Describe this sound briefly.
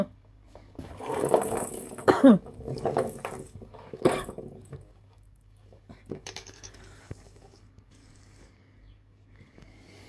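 A person coughing several times in short bursts that fall in pitch, with rustling and light clatter of cat toys and a cardboard box being moved about.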